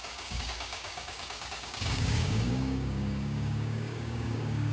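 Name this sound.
car engine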